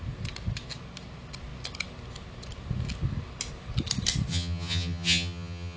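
Light metal clicks and rattles of a PCP air rifle receiver's side lever and hammer being worked by hand to check the trigger mechanism, growing busier about halfway through. Near the end comes one loud, sharp metallic snap from the action.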